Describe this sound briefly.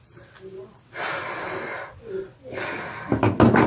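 Handling noise while a tangle is worked out of hair with a hairbrush: two short rustling hisses.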